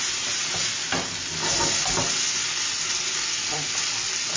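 Cooked basmati rice with guanciale and artichoke sizzling in a frying pan with a splash of added water, stirred with a wooden spoon that gives a few soft scraping knocks. The sizzle swells briefly about two seconds in.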